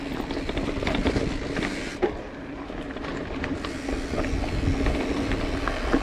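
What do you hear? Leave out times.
Specialized Epic S-Works mountain bike being ridden over a dirt trail: steady tyre noise with the chain and frame clattering over bumps, and the rear hub's freewheel ratchet buzzing when coasting.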